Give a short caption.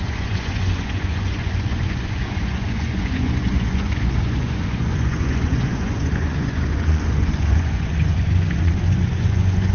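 Fountain jets spraying and splashing steadily into a stone basin, a continuous rain-like hiss, over a low rumble of city traffic.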